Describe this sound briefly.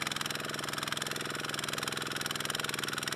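Kubota RT155 two-wheel tractor's single-cylinder diesel engine running with a steady knocking beat as it works its drive wheel through deep mud.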